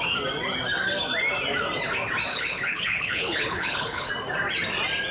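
White-rumped shamas singing, several at once: a dense, steady weave of overlapping whistled phrases with quick rising and falling glides.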